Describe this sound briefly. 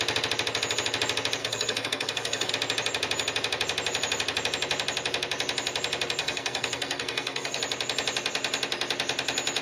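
Model airplane carousel spinning, driven by a toy steam engine: a steady, very rapid mechanical clatter.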